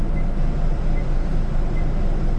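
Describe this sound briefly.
Scania city bus under way, its diesel engine and road noise running steadily as heard from the driver's seat.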